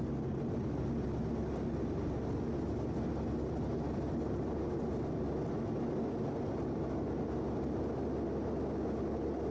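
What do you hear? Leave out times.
Saab 340B Plus's General Electric CT7-9B turboprop engine and propeller heard from inside the cabin as the aircraft rolls on the ground after landing.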